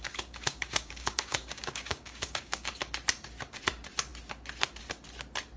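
A deck of oracle cards being shuffled and handled by hand: a quick, irregular run of crisp card clicks and slaps, several a second, that stops shortly before the end.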